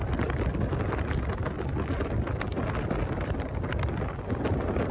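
Wind buffeting the microphone of a moving motorcycle: a steady, loud rushing with frequent crackles, with the motorcycle's running and road noise mixed underneath.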